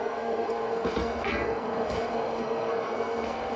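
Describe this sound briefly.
Scattered clicks, taps and clatter of hard plastic and metal parts as a Kreg edge guide, its screws and an aluminium rail are handled on a workbench.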